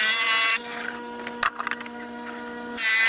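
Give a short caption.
Small tabletop wet tile saw running, its blade cutting through ceramic subway tile.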